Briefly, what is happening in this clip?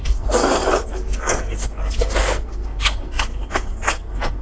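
Close-miked eating of a sauce-glazed chicken drumstick.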